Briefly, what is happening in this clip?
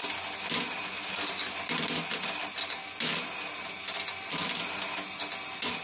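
LEGO Technic ball sweeper module running off an electric motor.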